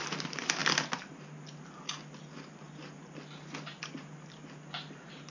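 A crisp packet crinkling as a hand goes into it, then crisps crunched and chewed, with fainter scattered crunches after the first second or so.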